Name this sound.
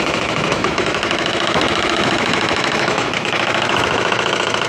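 hydraulic hammer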